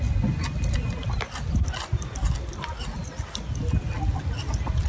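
A macaque drinking from an aluminium drink can: faint scattered clicks and taps of the can, the sharpest about one and a half seconds in, over a low steady rumble.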